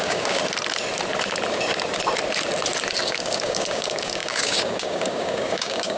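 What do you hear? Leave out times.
Thin clear plastic food bag crinkling and crackling in quick irregular bursts as it is pulled open and peeled off by hand, over a steady low background noise.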